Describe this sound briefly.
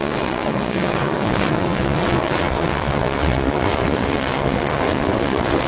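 Twin-engine jet airliner climbing out after takeoff, its engines growing steadily louder as it passes almost overhead.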